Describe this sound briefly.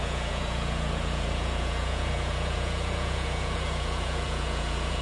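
Wood-Mizer LT40 portable band sawmill sawing a pine log into boards: the engine runs steadily under the hiss of the band blade cutting.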